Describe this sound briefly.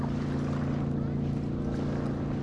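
An engine running steadily at one pitch, an even drone with no rise or fall.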